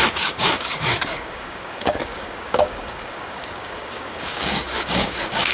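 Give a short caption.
Folding pruning saw cutting dead branches by hand.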